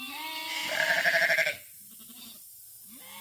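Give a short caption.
A flock of sheep bleating, several animals calling one after another and over each other, some calls wavering.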